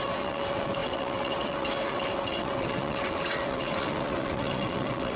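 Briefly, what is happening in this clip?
Cargo port ambience: a steady mechanical hum carrying one constant mid-pitched tone, with light knocks and clicks scattered irregularly through it.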